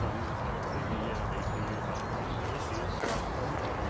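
A single sharp pop about three seconds in: a pitched baseball smacking into the catcher's leather mitt, over steady outdoor ballpark background noise.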